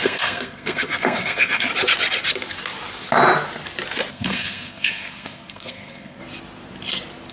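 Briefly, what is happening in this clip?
Cardstock being handled and rubbed by hand, pressing two glued paper layers together.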